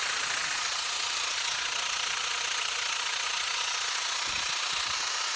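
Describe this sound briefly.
Makita 100 V electric hedge trimmer running, its reciprocating blades chattering loudly and steadily.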